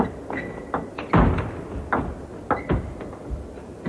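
Table tennis rally: a celluloid ball clicking sharply off the rubber-covered bats and the table top, about a dozen hits at an uneven pace, the loudest about a second in.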